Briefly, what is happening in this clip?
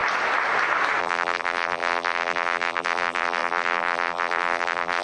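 Audience applauding.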